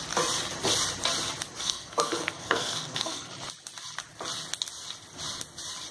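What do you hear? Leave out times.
Wooden spatula stirring dried red chillies and whole spices (sesame, cumin, coriander, fenugreek) frying in a little oil in a nonstick kadai: irregular scraping strokes over a light sizzle and crackle as the spices roast toward golden.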